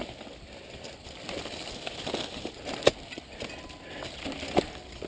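Mountain bike riding over a rough dirt trail: tyres crunching on the soil, the bike rattling and clacking over bumps, with two sharp knocks about three and five seconds in.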